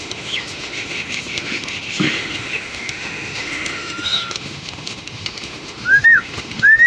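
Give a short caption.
Goats bleating as a herd walks.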